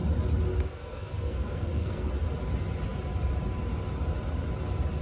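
Long Island Rail Road commuter train running at speed, heard from inside the passenger car: a steady low rumble of wheels on rail with a faint steady high whine. The rumble eases a little about half a second in.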